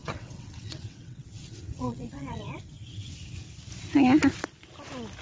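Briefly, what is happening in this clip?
A long-handled spade chopping and levering into the clay soil and grass roots of a paddy bank: irregular sharp chops and scrapes.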